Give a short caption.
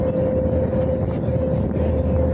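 Small passenger ferry's engine running steadily under way: a constant drone with a steady whine over it, mixed with rushing water.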